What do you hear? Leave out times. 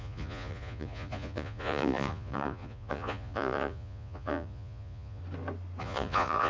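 Handling noise from a painted polycarbonate RC truck body being turned over in the hands.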